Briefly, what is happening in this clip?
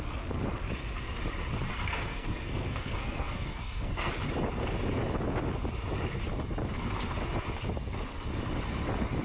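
Mountain bike riding fast down a dirt trail: heavy wind noise on the microphone over a steady tyre rumble on the dirt, with frequent short knocks and rattles from the bike over bumps.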